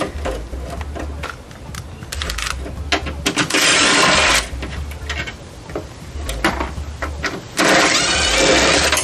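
A handheld power driver runs in two short spurts, about three and a half seconds in and again about seven and a half seconds in, backing out the bolts that hold a VW gearshift to the frame tunnel. Light metal clicks and knocks come between the spurts.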